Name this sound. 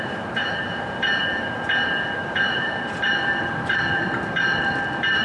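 train bell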